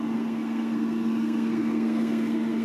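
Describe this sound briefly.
Electric centrifugal juicer's motor running at speed with a steady loud hum and whir.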